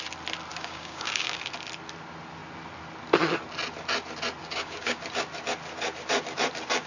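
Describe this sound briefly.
Hand pruning saw cutting through the woody base of a palm frond.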